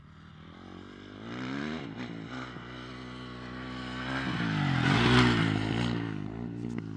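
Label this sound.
dirt bike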